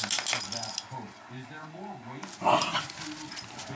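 Metal dog tags on a collar jingling rapidly, about seven clinks a second, stopping about a second in. A short dog vocalization follows near the end, over faint TV speech.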